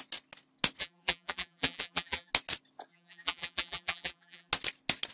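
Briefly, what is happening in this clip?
Dry no-boil lasagna noodles being broken into pieces by hand: rapid clusters of sharp snaps and crackles, with short pauses between handfuls.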